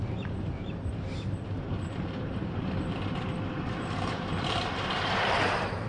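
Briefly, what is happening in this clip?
Steady engine and road noise of a vehicle driving along a road, with three brief louder rushes of noise.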